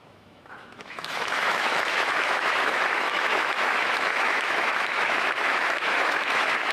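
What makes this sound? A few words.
applause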